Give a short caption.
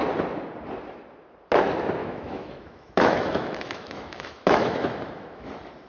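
Aerial fireworks bursting overhead.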